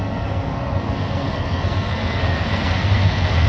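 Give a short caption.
Amtrak GE Genesis diesel locomotives hauling a passenger train, the engines' low drone growing steadily louder as the train approaches.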